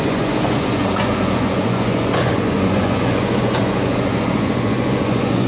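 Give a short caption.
JCB 3CX backhoe loader's diesel engine running steadily while the backhoe breaks down a concrete wall.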